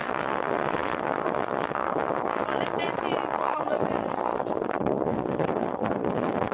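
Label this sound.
wind noise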